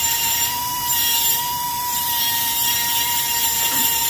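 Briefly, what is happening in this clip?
Cordless reciprocating saw cutting out the old exhaust under the car: a steady high motor whine over a rasping cutting noise that comes and goes.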